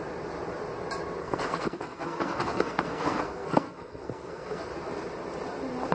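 Dhokla pieces tumbling and knocking against a plastic bowl as it is shaken to toss them with the tempering. There is a cluster of clattering knocks in the first half and a few single knocks near the end, over a steady hiss.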